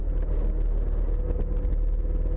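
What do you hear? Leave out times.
Off-road vehicle engine running under load, its note repeatedly rising and falling as the throttle is opened and eased, over a steady low rumble.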